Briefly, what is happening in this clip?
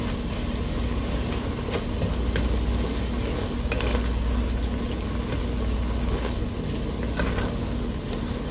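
Spinach and cherry tomatoes sautéing quietly in butter, with a faint sizzle as a wooden spoon stirs and scrapes through them in an enamelled pot, giving a few light clicks.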